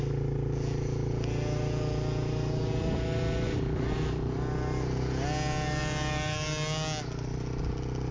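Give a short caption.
Dirt bike engine running under throttle as it is ridden along a trail, its pitch stepping and rising and falling with throttle and gear changes.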